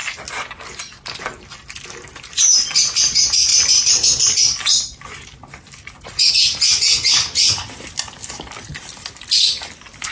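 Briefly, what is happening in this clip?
Xoloitzcuintle puppies eating soft, wet puppy food from stainless steel bowls: wet smacking and lapping.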